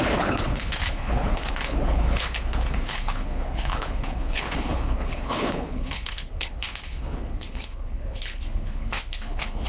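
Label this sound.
footsteps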